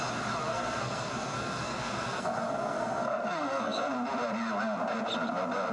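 CB radio receiving over skip: loud static and hiss, with a garbled, warbling transmission breaking through about three seconds in as the signal strengthens.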